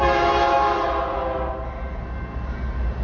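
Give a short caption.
BNSF diesel freight locomotive sounding its air horn in a series of long and short blasts.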